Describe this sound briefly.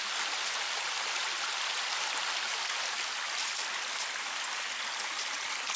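Small woodland waterfall and stream, open water not yet frozen over, rushing steadily over rocks.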